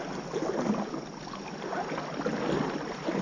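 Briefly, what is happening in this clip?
Legs in waders pushing through knee-to-thigh-deep creek water, the water sloshing and swirling in uneven swells with each stride.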